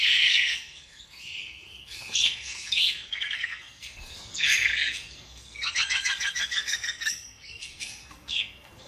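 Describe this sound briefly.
Common myna calling.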